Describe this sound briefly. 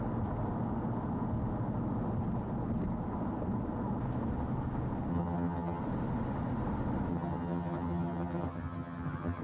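Steady engine and tyre noise heard from inside a car driving on a snowy highway.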